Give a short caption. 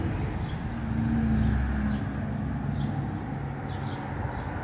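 A steady low engine hum, like street traffic below, its pitch shifting now and then, with short high bird chirps scattered over it.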